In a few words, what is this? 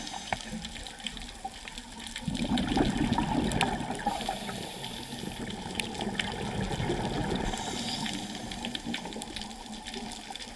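scuba bubbles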